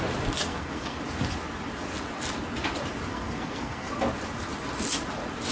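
Dried pollack strips being torn apart by hand: faint, dry crackles and small snaps as the stiff fibres split, coming irregularly every half second to a second, the sharpest about four and a half seconds in.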